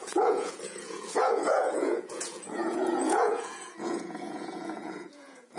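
Gaddi dog, a Himalayan sheepdog, barking repeatedly, about once a second, with a few longer, drawn-out barks.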